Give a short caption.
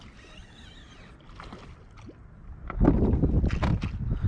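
Spinning reel being cranked, its gears and ratchet clicking, as a hooked fish is reeled in to the kayak.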